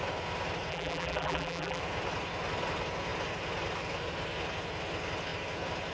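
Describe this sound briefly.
Backhoe loader's engine running steadily while its hydraulic arm is worked.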